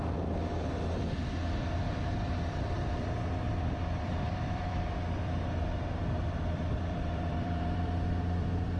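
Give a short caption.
Motorcycle engine running steadily while riding, with road and wind noise; a faint higher tone in it climbs slowly in pitch as the bike gathers speed.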